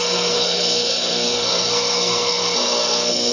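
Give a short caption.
8-inch slow-speed bench grinder with a CBN wheel grinding a steel spindle gouge: a steady motor hum under a high grinding hiss, as the gouge is reshaped to remove a flat spot on its nose.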